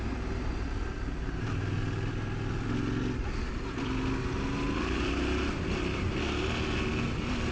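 Yamaha Ténéré 700's parallel-twin engine running under way, with wind and road noise, heard from the riding bike. The engine note climbs about halfway through as the bike accelerates.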